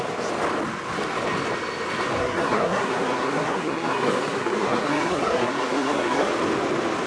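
Strong wind of about 25 knots rushing and buffeting across the microphone, a steady noise with small gusty swells.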